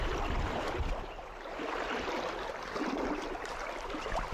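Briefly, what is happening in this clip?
Shallow river running over stones: a steady rush of moving water.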